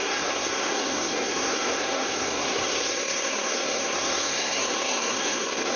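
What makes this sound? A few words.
grinder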